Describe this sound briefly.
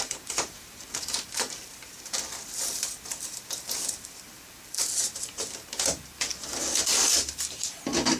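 Paper masking being peeled and torn off a painted panel by hand.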